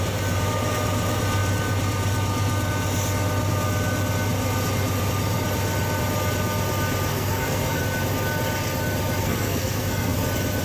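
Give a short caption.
Norfolk Southern GE freight locomotive, rebuilt from DC to AC traction, running under way, heard from a car pacing alongside: a steady low rumble with several steady whining tones over it, mixed with road and wind noise.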